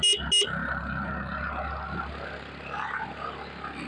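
A vehicle horn sounding three quick, short, loud toots, followed by the steady low rumble of a moving vehicle's engine and road noise.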